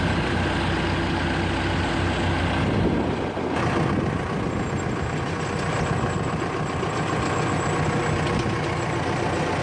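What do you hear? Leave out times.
John Deere 120C excavator's four-cylinder turbo diesel engine running steadily at idle.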